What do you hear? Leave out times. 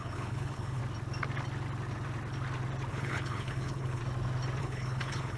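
A small boat's motor running with a steady low hum.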